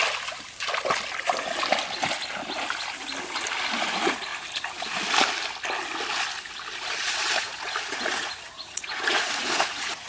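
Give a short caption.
Hands splashing and sloshing through shallow muddy water, groping for fish, in irregular splashes.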